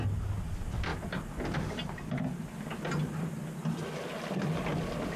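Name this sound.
cookware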